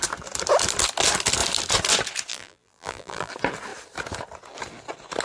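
Packaging of a Pokémon trading-card mystery box crinkling and tearing as it is opened by hand. The crackling is dense at first, breaks off briefly about halfway, then goes on more sparsely with one sharp snap.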